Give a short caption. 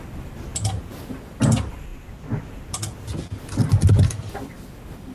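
Computer keyboard typing in irregular bursts of quick key clicks, with short pauses between the bursts.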